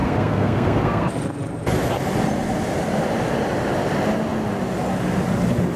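Fire engines running, under a loud rumbling noise of wind on the microphone; the sound drops out briefly about one and a half seconds in, where the picture cuts.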